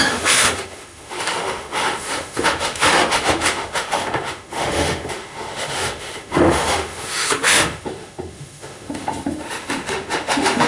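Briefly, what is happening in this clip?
Bench chisel pushed by hand, paring and scraping waste out of a notch in the edge of a wooden board, with wood fibres cracking and splitting in many short strokes.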